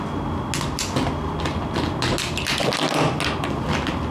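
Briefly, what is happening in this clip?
Typing on a computer keyboard: irregular runs of sharp key clicks.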